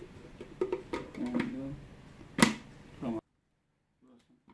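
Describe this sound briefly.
Low talk and handling of plastic parts as a blender's chopper lid is fitted onto its bowl.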